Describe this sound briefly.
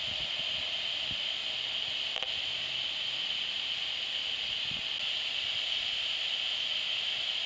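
Handheld HF35C RF analyser's audio output hissing steadily like radio static, with three short clicks.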